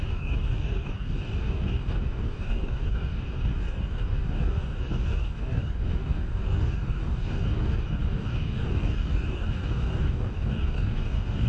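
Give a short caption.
Wind rushing over the camera's microphone, with a Kawasaki Ninja 500R's parallel-twin engine running steadily at cruising speed underneath. The sound stays at an even loudness, with no rev changes or sudden sounds.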